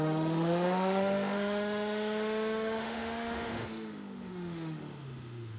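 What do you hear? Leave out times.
Turbocharged Volvo engine in a race car making a pull on a chassis dyno.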